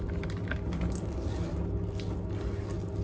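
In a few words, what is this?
plastic bag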